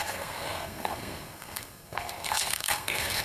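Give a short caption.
Paper pages of a book being turned by hand.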